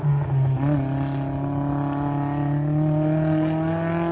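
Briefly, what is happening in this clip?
Race car engine under hard driving.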